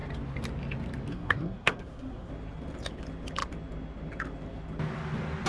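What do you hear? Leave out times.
Eggshells being cracked one after another into a plastic tub.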